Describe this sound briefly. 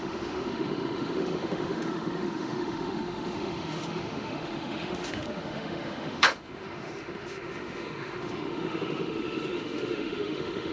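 Radio-controlled scale crawler truck's electric motor and gears whirring with a slight rising and falling whine as it crawls over wooden plank ramps.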